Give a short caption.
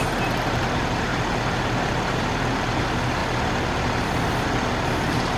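Fire trucks' diesel engines running steadily at a fire scene, a constant low rumble.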